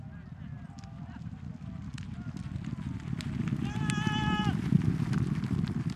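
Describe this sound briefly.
Hooves of a field of racehorses galloping on a dirt track.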